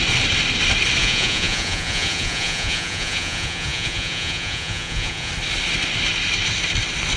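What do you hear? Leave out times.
Outboard motor of a small fishing boat running at speed, under a heavy low rumble of wind on the microphone and a hiss of water rushing past the hull.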